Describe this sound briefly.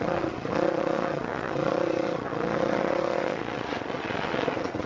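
Dirt bike engine running hard on a motocross track, its pitch stepping up and down as the rider works the throttle and gears.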